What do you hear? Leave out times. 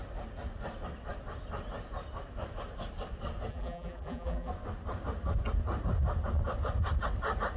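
Steam locomotive 2890 Douglas working towards the listener.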